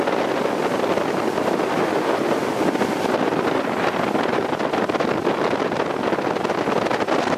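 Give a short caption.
Motorboat running steadily at speed, the engine's drone mixed with wind rushing over the microphone and water rushing past the hull.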